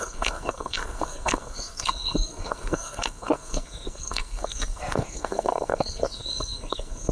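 A person chewing food close to the microphone, with irregular wet mouth clicks and smacks. A cricket or other insect chirps steadily in the background, and a bird gives a short whistled call twice.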